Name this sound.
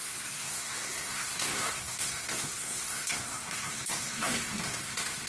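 frying pan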